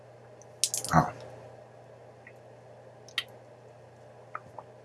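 A person drinking from a water bottle, heard faintly. A short noise comes about a second in, then a few small clicks from swallowing and lip smacks.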